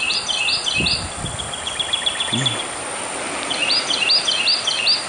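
A bird singing outdoors: a phrase of four quick, high repeated notes, a short fast trill, then another four-note phrase about four seconds in.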